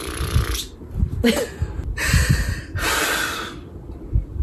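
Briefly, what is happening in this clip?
A woman breathing audibly through her mouth.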